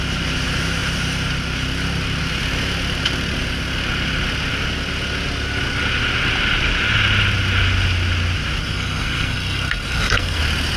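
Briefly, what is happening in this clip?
Polaris Sportsman ATV engine running at trail speed, its pitch shifting as the throttle changes, with a steady hiss of wind and tyres.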